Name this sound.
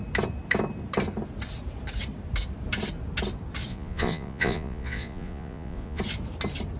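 scrubbing brush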